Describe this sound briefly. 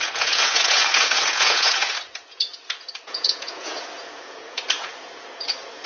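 Hand-sewing handling sounds.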